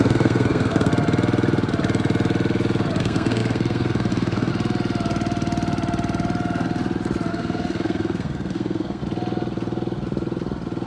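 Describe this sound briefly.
A few scattered clicks and knocks.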